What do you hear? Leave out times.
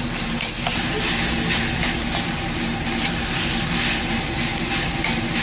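Beef sizzling on a yakiniku grill.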